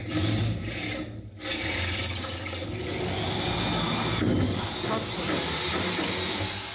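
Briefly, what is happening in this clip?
Cordless drill boring through a steel pipe rail, the motor running under load while the bit grinds and squeals in the metal.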